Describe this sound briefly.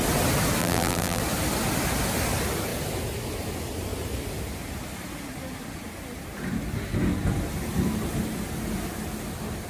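Derecho windstorm: straight-line winds and heavy wind-driven rain make a loud, steady roar and hiss, heard from inside the house.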